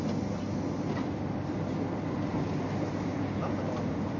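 Running noise of a 200 series Shinkansen train at speed, heard inside the passenger cabin: a loud, steady rumble.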